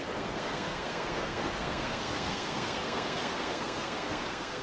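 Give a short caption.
Rushing river whitewater, a steady hiss of churning water.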